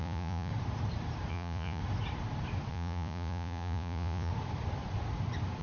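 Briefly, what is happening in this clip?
A few faint, short, high bird chirps and chips, scattered over a steady low background rumble.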